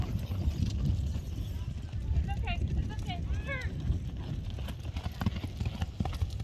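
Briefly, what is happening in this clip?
A horse cantering on soft arena dirt, its hoofbeats over a steady low rumble.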